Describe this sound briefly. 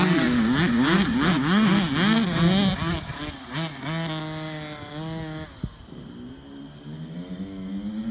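Small kids' dirt bike engines revving up and down as they ride, the pitch climbing and dropping with each twist of the throttle.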